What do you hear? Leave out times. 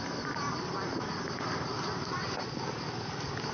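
Outdoor insects chirping and buzzing in a steady high drone, with a few faint, brief clicks scattered through.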